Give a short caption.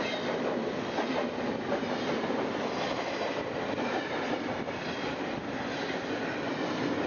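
Freight train's intermodal cars passing at speed close by: a steady rush of steel wheels on rail, with regular clicks as the wheels cross rail joints.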